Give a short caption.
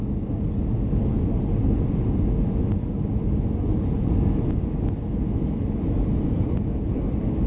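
Steady low rumble inside the cabin of an Airbus A320 on approach: engine and airflow noise heard from a window seat, with a faint steady hum.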